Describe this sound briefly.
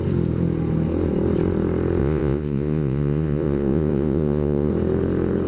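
Motorcycle engine and exhaust running under way at a steady road speed, heard from on board the bike.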